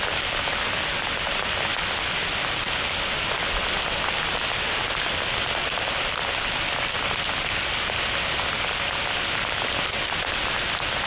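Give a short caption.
Steady rain falling, an even hiss with many small separate ticks of drops landing close by.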